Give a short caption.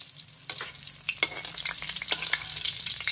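Food frying in hot oil in a wok. An egg fries first with dense crackling and popping spatter. After a short quieter break there is a loud, steady sizzle as hotdogs fry.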